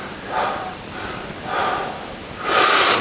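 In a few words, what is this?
breathing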